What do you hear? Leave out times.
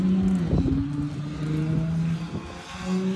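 A motor vehicle's engine running, loud and steady.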